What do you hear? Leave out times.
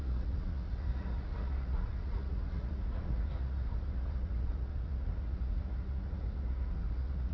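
NSW C38-class steam locomotive 3801 moving slowly away along the platform: a steady low rumble with no distinct exhaust beats.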